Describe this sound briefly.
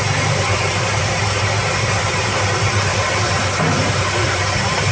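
Steady hiss with a low hum underneath, from rice steaming in a pot on the stove.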